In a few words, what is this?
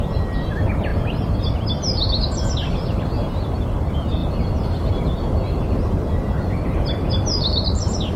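bird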